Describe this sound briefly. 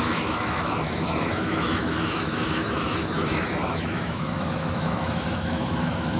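Armor All vacuum cleaner running steadily, its floor nozzle drawn over the truck's carpet and floor mat as it sucks up dirt and dust.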